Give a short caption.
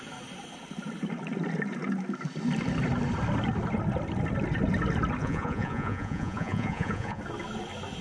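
Scuba diver breathing through a regulator underwater.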